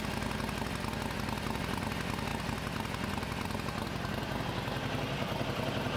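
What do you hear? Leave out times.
2017 Harley-Davidson Sportster Forty-Eight's air-cooled 1200 cc V-twin idling steadily, freshly started.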